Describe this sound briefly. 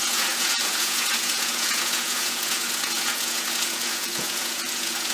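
Chopped onion and minced garlic sizzling in hot oil in a frying pan: a steady frying hiss, with a few light utensil knocks.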